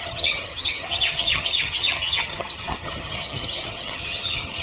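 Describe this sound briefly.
Thick muddy water sloshing and splashing as a man wades and gropes through it by hand.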